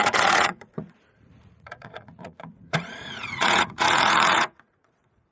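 Cordless power driver driving screws into wood. There are two runs, one at the start and one about three seconds in. Each is a motor whine that rises and falls, ending in a loud harsh burst of about a second as the screw drives home.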